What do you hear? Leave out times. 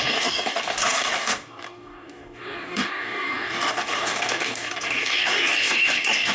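Small geared motor of a motorized Halloween skull bowl whirring and clattering as it drives the skeleton hand. It runs in two bursts.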